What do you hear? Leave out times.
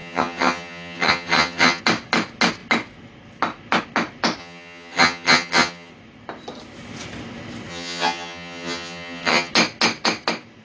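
A hammer tapping a brick down into its mortar bed to level it along a laser line.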